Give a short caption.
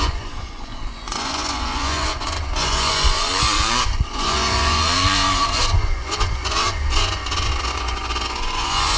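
A 1981 Yamaha YZ250 two-stroke single-cylinder motocross engine under hard riding, its revs climbing and dropping over and over through the gears, with a few brief throttle-offs.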